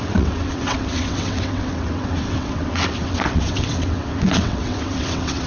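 A knife cutting through a skinned coyote's foreleg just above the elbow, giving a few short clicks and snaps spread over several seconds, the sharpest about halfway through. A faint steady low hum lies underneath.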